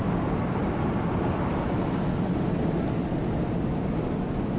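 Steady road and engine noise heard inside a vehicle's cabin while it cruises along a highway at about 90 km/h.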